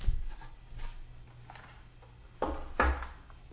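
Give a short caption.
Scattered handling sounds of sports card packs and cards being handled and opened: a few dull knocks and brief crinkling rustles.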